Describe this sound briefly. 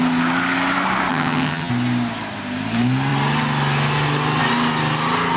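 Four-wheel-drive engines revving hard on a steep, rutted sand climb, with tyres spinning and throwing dirt.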